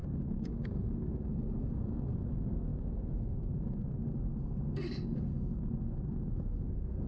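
Steady low rumble of road noise inside the cabin of a moving VinFast taxi, with a short hiss about five seconds in.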